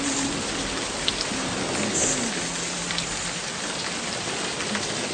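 Heavy rain pelting the roof and windshield of a car, heard from inside the cabin as a steady hiss. A deep low rumble underneath dies away about halfway through.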